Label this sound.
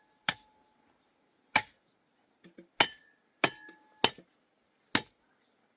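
digging tools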